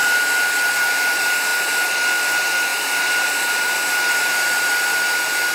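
Craft heat tool blowing hot air to dry wet ink on a card: a steady rush of air with a constant high whine from its fan motor.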